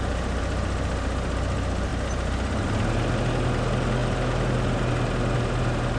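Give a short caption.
A vehicle's engine running steadily while driving, with road noise. The low engine note shifts several times.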